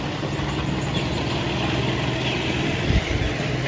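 An engine running steadily in the background at an even low hum, with a brief low thud about three seconds in.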